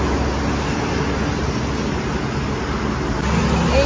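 Steady low rumble of road traffic, with no distinct events.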